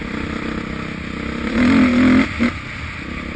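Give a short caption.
Off-road motorbike engine running along a rough trail, revving up and down with the throttle.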